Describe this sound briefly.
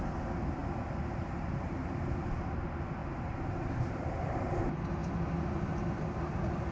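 Steady cabin noise of a Boeing 737-800 at altitude, heard inside the cabin at a window seat: the rush of airflow and the CFM56 turbofan engines, with a low steady hum underneath.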